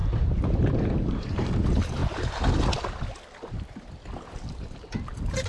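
Wind buffeting the microphone, an uneven low rumble in gusts that eases about halfway through. A sleeve brushes close past the microphone at the start.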